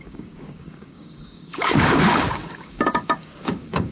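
A hooked yellow bullhead catfish splashing at the surface as it is pulled up to the boat, one short burst of water noise about two seconds in. A few sharp ticks follow near the end.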